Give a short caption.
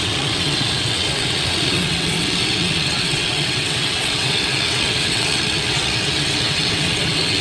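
Steady roar of a busy roadside street stall, with the background chatter of a crowd and street traffic.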